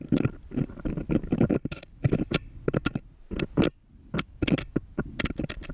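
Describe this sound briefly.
A GoPro camera rig knocking and scraping against the rock wall of a borehole as it moves through the shaft on its line: a dense run of irregular clicks and knocks over a rumbling scrape.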